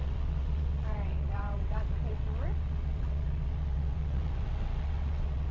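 Semi-truck diesel engine running steadily at low speed, heard inside the cab as a loud, even low drone. A few brief voice sounds come in about half a second in.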